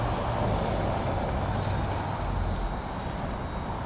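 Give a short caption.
Electric motor and propeller of a Twisted Hobbys Madbull, a small 3D foam RC plane, hovering and flying low: a steady buzzing hum that swells a little with throttle.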